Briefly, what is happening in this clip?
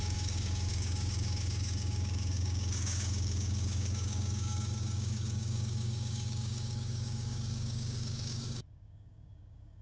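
Diesel freight locomotives passing close by.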